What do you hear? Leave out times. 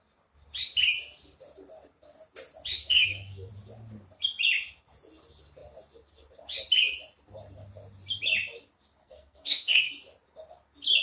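Javan bush lark singing.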